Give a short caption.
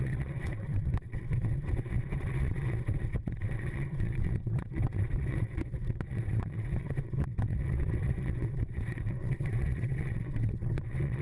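Loud, steady rumble of rushing wind and ski-on-snow vibration picked up by a GoPro fixed to the tip of a ski on a fast downhill run.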